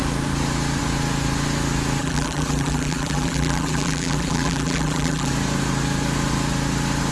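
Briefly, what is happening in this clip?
An engine running steadily with a constant low hum, under the hiss of a pressure washer spraying a semi truck's wheels and tyres.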